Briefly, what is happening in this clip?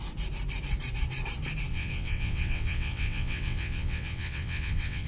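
Sandpaper rubbed over a knife blade in quick back-and-forth strokes, wet-sanding the blade.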